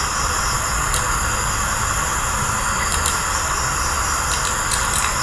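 Steady hiss of a recording's background noise, with a few faint clicks scattered through it.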